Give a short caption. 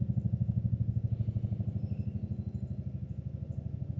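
Bell UH-1 Huey helicopter's two-bladed main rotor beating with a rapid low blade slap.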